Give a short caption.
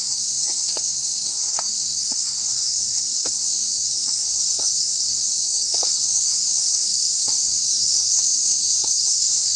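A steady, high-pitched insect chorus drones without a break and grows slightly louder. Scattered faint crackles of footsteps on dry leaves and fern litter sound underneath it.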